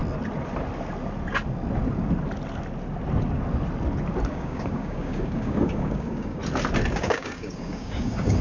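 Wind buffeting the microphone over sea and boat noise aboard a small fishing boat, a steady rumbling hiss. A sharp click about one and a half seconds in and a quick cluster of clicks and knocks around six and a half to seven and a half seconds in.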